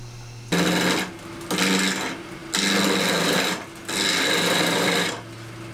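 Wood lathe motor humming while a turning gouge cuts a spinning oak spindle blank. The cuts come in five loud passes about a second apart, each lasting half a second to a second, with only the motor hum in the pauses.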